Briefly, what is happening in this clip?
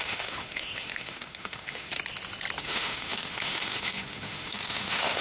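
Dry palm fibre and soft rotting palm wood being scraped and pulled apart by gloved hands and a stick.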